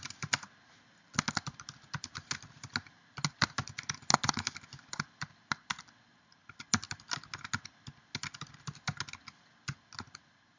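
Typing on a computer keyboard: quick runs of key clicks broken by short pauses, thinning to a few isolated keystrokes near the end.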